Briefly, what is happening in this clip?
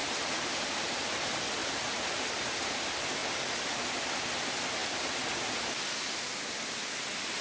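Small forest waterfall and stream, water rushing steadily.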